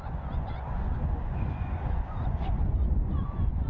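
Wind rumbling on the microphone, with short bird calls and chirps over it throughout.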